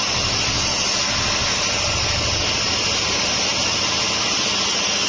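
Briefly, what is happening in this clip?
Band-saw sawmill blade running and cutting lengthwise through a large wadang log: a steady, high-pitched sawing hiss.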